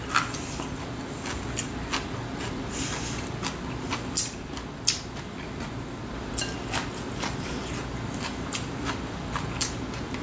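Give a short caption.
Chopsticks clicking and tapping against ceramic bowls and plates during a meal, with chewing and handling of food in a cabbage-leaf wrap, scattered short clicks over a steady low hum.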